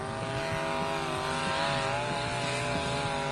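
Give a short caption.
Competition pulling engines running at full throttle as they haul a weight-transfer sled. The engine pitch wavers up and down under the changing load.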